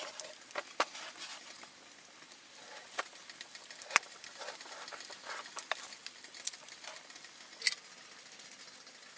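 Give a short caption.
Food sizzling in a pan, stirred with a utensil, with scattered sharp clinks and scrapes.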